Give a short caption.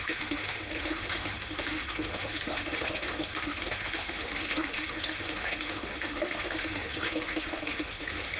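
Water running and splashing steadily into a plastic koi tub.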